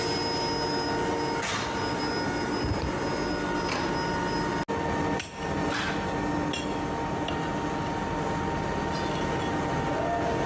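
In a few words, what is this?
hammer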